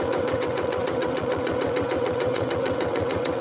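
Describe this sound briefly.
Electric domestic sewing machine stitching along the edge of a narrow cotton fabric belt: a fast, even rattle of needle strokes over a steady motor hum.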